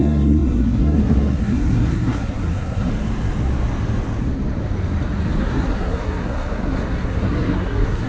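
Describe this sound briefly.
Steady rumble of wind on an action-camera microphone while cycling along a city road.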